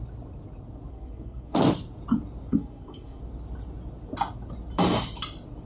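Steel parts knocking and clinking as a milling tool is handled and fitted onto a high-pressure fuel pipe held in a bench vise: a handful of sharp metallic knocks, the loudest about one and a half and four and a half seconds in.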